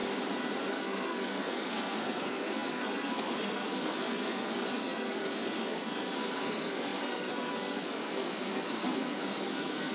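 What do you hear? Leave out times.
Steady mechanical noise with several held tones, like machinery running continuously.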